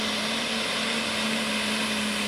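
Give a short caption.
Turbocharged diesel engine of a John Deere Super/Pro Stock pulling tractor at full throttle under the load of the sled, with a high turbo whine that climbs as it launches.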